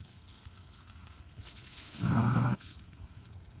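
A man's short, strained groan about two seconds in, a pained reaction to a mouthful of habanero-hot dog-food sludge, over faint rustling.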